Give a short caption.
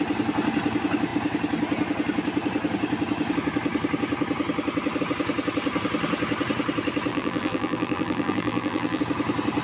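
Portable concrete mixer's small engine running steadily with a fast, even beat while the drum turns.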